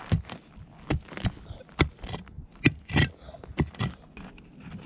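A pickaxe chopping into dry, hard soil: about ten separate blows, each with a short scrape of earth, over the first four seconds, digging out a metal detector signal.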